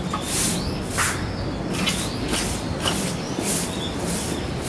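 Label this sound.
footsteps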